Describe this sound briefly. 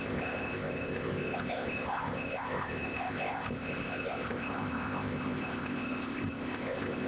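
A steady engine drone with a constant high-pitched tone running through it, under people talking.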